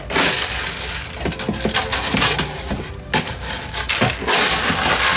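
Dry chicken feed being scooped by hand out of a plastic storage bin: a run of rustling, rattling scoops, several of them louder scrapes.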